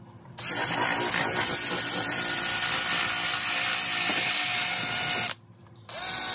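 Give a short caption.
Handheld electric polisher spinning a foam pad against a plastic lightbar lens, polishing it after wet sanding.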